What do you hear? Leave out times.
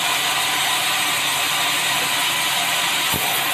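Sawmill bandsaw running steadily while resawing a block of red meranti timber, an even continuous noise of the blade in the wood.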